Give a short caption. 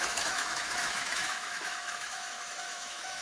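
Two battery-powered Tomy Plarail toy trains running on plastic track: a steady small-motor whir with a thin, even whine, getting slowly quieter as they run on.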